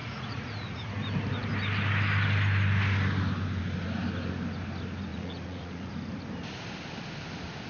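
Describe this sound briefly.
Outdoor field ambience.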